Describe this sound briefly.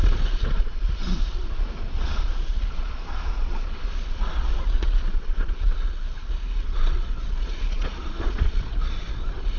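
Wind buffeting the microphone with a steady low rumble, over the wash of breaking whitewater and the intermittent splash of paddle strokes.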